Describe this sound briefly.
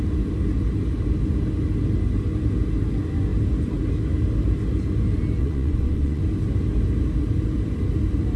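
Boeing 737-800 jet airliner making a loud, steady low rumble with a few faint steady tones above it.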